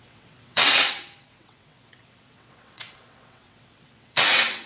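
Gamo PT-85 CO2 blowback pellet pistol firing two shots about three and a half seconds apart, each a sharp crack that rings briefly in the garage. A lighter single click comes between them.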